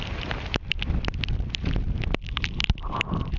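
Wind buffeting the microphone in a rain squall, with a dense irregular crackle of raindrops striking the sea and the camera.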